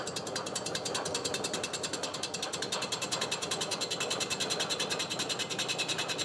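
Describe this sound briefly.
Homemade wood lathe running at its slowest pulley speed with a large off-center blank whirling in an offset chuck, and a gouge taking an interrupted cut that hits the wood each time the high side comes round, giving a fast, hard rattling with cutting hiss.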